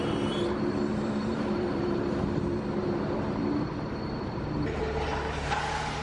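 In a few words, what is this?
machinery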